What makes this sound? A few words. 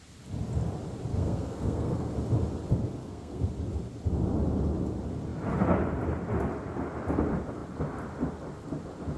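thunder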